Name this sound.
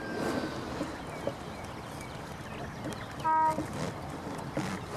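animal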